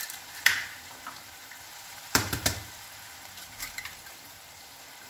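Eggs being cracked over a cast iron skillet: a few short sharp cracks of eggshell, the loudest a double crack about two and a half seconds in, over the faint sizzle of the simmering bhaji gravy.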